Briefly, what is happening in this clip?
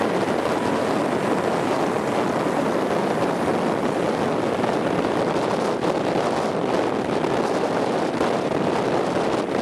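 Steady travel noise of a moving vehicle with wind rushing on the microphone at the window.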